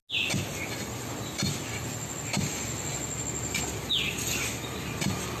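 Wooden post being jabbed into the soil to set it upright: five short knocks spaced about a second apart. A faint bird chirp a little after four seconds in.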